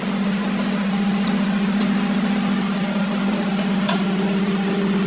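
Steady low motor hum, with a few faint metallic clicks as a connecting-rod cap is worked onto the crankshaft of a diesel engine block.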